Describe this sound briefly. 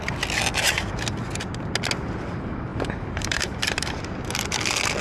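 Urban street ambience heard on the move.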